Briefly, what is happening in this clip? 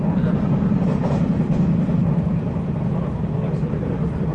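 A commuter train running at speed, heard from inside the carriage: a steady low rumble of wheels on rail with scattered clicks and knocks from the track.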